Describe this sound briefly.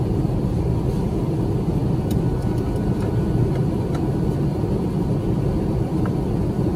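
Steady, low cabin noise inside an Airbus A350-900 climbing out after takeoff: the rumble of its Rolls-Royce Trent XWB engines and the airflow, unchanging throughout, with a faint steady hum and a few faint ticks.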